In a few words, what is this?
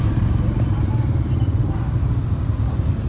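road traffic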